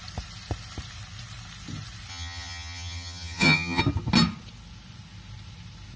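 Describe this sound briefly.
Onions and tomatoes sizzling gently in oil in a frying pan while a spatula stirs them.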